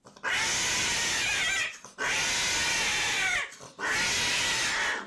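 Female cat yowling three times in long, loud, harsh cries, each lasting over a second with short breaks between. This is her cry while being mounted by a tomcat during mating.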